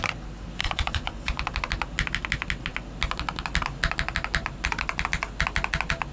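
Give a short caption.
Typing on a modded Eyooso K620 tenkeyless mechanical keyboard with lubed Akko Rose Red linear switches and YMDK OEM-profile PBT keycaps, its case dampened with bike weights, a silicone pour and a tape mod.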